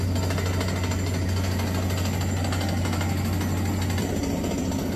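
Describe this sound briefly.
Water well drilling rig running its big down-the-hole air hammer: steady, rapid hammering with a constant low engine drone underneath.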